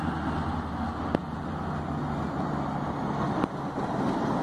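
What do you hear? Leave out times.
Diesel-electric locomotives, led by an EMD GP38-2, running with a steady deep engine drone as they roll past. The drone gives way to a broader rumble in the later part.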